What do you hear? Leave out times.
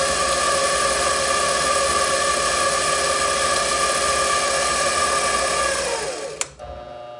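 King Canada 7x12 mini metal lathe running steadily with a high motor whine while a 5/16 in drill bit in the tailstock chuck bores through a Delrin plastic workpiece.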